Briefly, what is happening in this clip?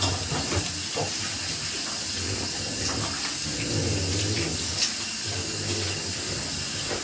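Water running and splashing in a bathtub while wet French bulldogs are washed, with small knocks against the tub.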